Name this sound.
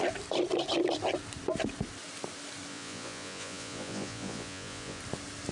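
spatula stirring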